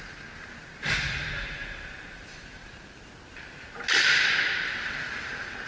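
Two sharp cracks of ice hockey play, a puck or stick striking, echo through an indoor ice rink. A lighter one comes about half a second in and a much louder one about three and a half seconds in, each trailing off in a long echo over a steady rink hum.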